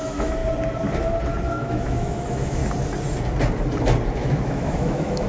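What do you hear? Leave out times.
Iga Railway electric train pulling away.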